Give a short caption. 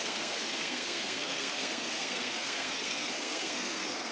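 Shallow rocky stream tumbling over small cascades and waterfalls.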